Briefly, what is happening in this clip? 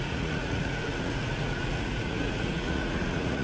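Steady drone of diesel engines running in a ship's engine room.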